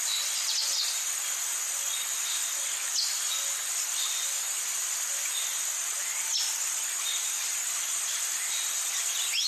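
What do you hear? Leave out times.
Forest ambience: insects droning steadily at a high pitch.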